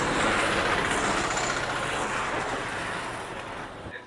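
A chakri, a Diwali ground-spinner firework, hissing steadily as it sprays sparks across the pavement. The hiss slowly fades as it burns out and stops just before the end.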